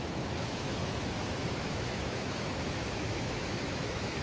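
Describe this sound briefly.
Creek water rushing over rocks in a small cascade.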